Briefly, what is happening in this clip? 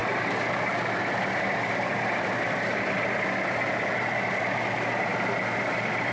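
A steady engine-like running sound with a constant low hum, level throughout, over a background of many voices.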